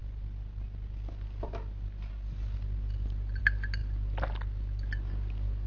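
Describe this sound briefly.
Steady low electrical hum.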